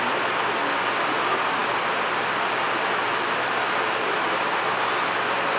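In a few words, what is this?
insect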